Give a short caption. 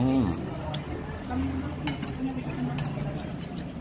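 Scattered light clinks and taps of china plates, a soup bowl and a spoon while someone eats at a table, over a low steady hum.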